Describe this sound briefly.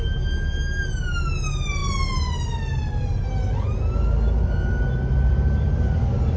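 Emergency vehicle siren wailing, heard from inside a moving bus over the bus's low engine rumble. The tone holds high.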